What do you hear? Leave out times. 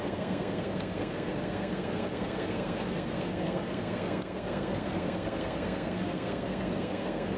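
Heavy farm machinery running steadily, a continuous loud mechanical din with a constant low hum.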